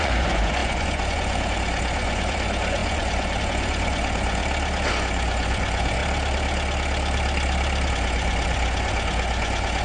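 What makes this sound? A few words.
car engine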